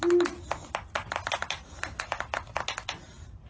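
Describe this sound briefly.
Great horned owl and owlets bill-snapping.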